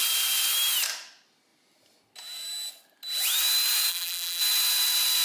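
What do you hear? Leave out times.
Die grinder spinning a red Scotch-Brite-type Roloc surface-conditioning disc against an aluminium wheel rim to take out a small nick: a loud high whine with hiss.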